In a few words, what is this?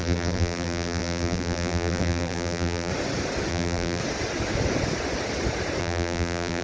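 waterfall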